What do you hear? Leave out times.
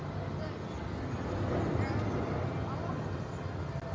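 Playground ambience.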